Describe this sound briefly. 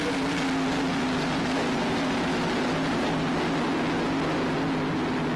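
A pack of Grand Prix class racing hydroplanes running flat out, a loud, steady engine drone.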